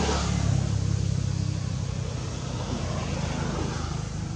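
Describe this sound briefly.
A motor vehicle passing by.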